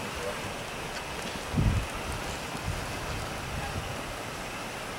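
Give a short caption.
Outdoor background hiss with wind and handling noise on the camera microphone.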